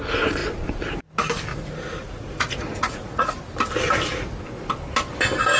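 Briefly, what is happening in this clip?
A metal spoon clinking and scraping against a metal plate, over and over at an irregular pace, while rice is eaten, with some chewing in between.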